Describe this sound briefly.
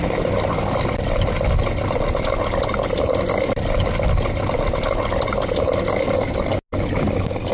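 Water running steadily through a hydroponic setup's PVC pipes and channel, a continuous trickling flow.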